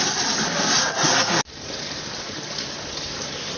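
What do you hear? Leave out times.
Water sloshing and trickling as water spinach is rinsed by hand in a metal basin, with a few sharp knocks.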